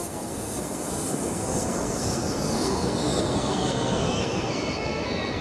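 A steady rushing noise, like wind, with a high whistle that slides slowly down in pitch.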